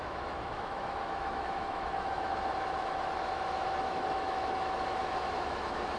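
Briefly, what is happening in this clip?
Diesel train running along the track, a steady rolling noise carrying a sustained whine that drifts slightly lower in pitch.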